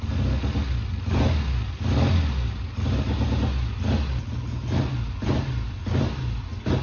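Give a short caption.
1968 Triumph TR6R's 650 cc parallel-twin engine, kick-started and running.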